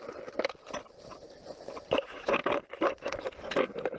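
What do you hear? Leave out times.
Footsteps crunching and scraping through dry leaf litter and brush, with irregular crackles and rustles.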